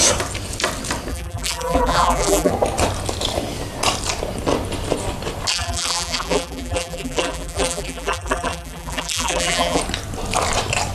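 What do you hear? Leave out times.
Close-miked chewing and mouth sounds of a person eating rice and fish-head curry by hand: a steady run of wet smacks and clicks, with a few short murmured hums in between.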